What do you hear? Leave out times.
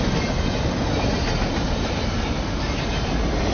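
Empty double-stack intermodal well cars of a freight train rolling past close by.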